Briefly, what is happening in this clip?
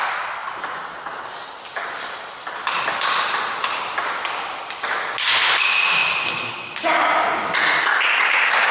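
Table tennis play: the ball clicking off bats and the table in rallies, with two long stretches of loud crowd shouting and cheering between points.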